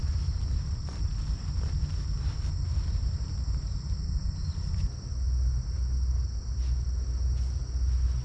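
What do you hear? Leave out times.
A steady, high-pitched chorus of insects drones on throughout, over a low rumble and scattered small clicks and rustles.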